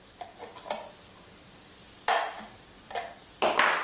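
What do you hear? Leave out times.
Metal tools and parts clicking and knocking as they are handled and set down on a workbench: a few sharp knocks.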